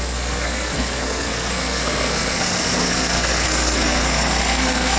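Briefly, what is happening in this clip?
Engine of a vintage flatbed truck running as it drives up the street toward the microphone, a low steady rumble that grows louder as it nears.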